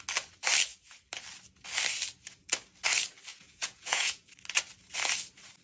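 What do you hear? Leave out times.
Dry floral foam broken apart and crushed by hand.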